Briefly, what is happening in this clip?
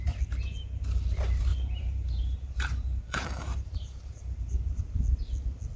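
Matches being struck against the side of a matchbox: a scattering of short, sharp scratches.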